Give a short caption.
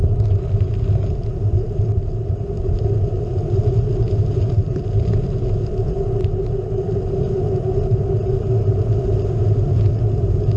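Steady rumble of gravel bike tyres rolling on a dirt-and-gravel road, with the ride's vibration carried through the mounted GoPro.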